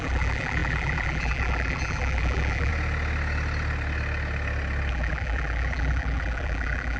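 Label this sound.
engine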